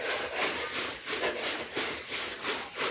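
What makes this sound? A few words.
footsteps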